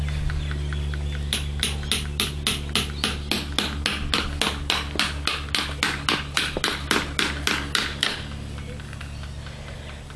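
A run of about two dozen sharp, evenly spaced knocks, three to four a second, like a hammer tapping, that stops suddenly near the end, over a steady low hum.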